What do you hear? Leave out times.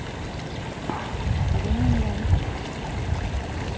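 Steady rushing outdoor background noise with an unsteady low rumble underneath.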